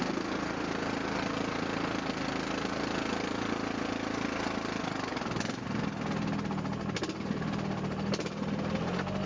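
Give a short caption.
Riding lawn mower engines running outdoors.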